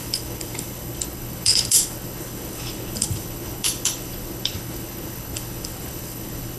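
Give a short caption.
Scattered small clicks and taps of hex drivers working frame screws while a carbon-fibre drone frame is handled and turned on a work mat.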